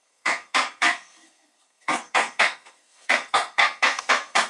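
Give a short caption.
Wooden mallet striking a wide, shallow carving gouge.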